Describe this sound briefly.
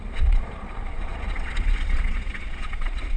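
A mountain bike rolling fast down a dirt and gravel downhill trail. Wind buffets the on-bike camera's microphone in uneven low rumbles, over a steady rush of tyres on loose ground, with a few sharp knocks from the bike hitting bumps.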